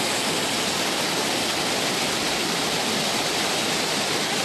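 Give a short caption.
Bigăr Waterfall: water spilling in thin curtains over a moss-covered rock dome into the river below, a steady rush of falling water.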